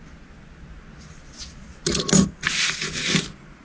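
A metal coin set down on a table clinks sharply against other coins a little over two seconds in, followed by about a second of paper banknotes rustling under a hand.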